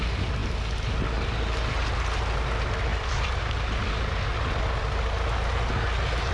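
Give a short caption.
1944 Fordson Model N's 4.4-litre four-cylinder petrol/TVO engine running steadily under load as the tractor pulls a two-furrow trailed plough, with a deep steady rumble.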